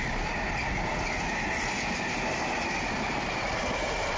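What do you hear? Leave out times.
Train passing at speed on a main line.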